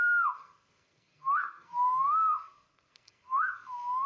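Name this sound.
whistling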